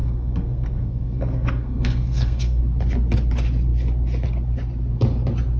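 A deck of cards being shuffled by hand: a run of irregular soft flicks and slaps of card on card, over a low steady hum.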